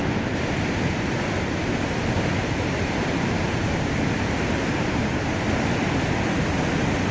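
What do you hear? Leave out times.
Steady, loud rushing of white water pouring over a weir.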